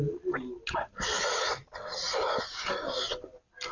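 Close-miked mouth and breath sounds of a man eating with his fingers: a few short clicks, then two long breathy hisses, the first about a second in and the second lasting over a second.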